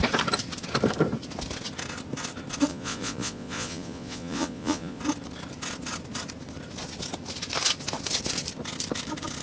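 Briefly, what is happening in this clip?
Fine-grit sandpaper wrapped around a small sanding stick, rubbed by hand along the chamfered edge of a knife handle scale: faint, quick back-and-forth rasping strokes.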